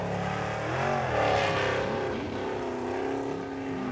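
Formula off-road buggy's engine revving hard as it climbs a steep dirt slope, its pitch rising and falling as the throttle is worked.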